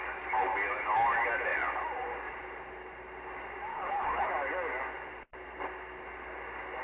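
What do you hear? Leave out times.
Galaxy CB radio receiving: a steady hiss of static, broken by a few short dropouts.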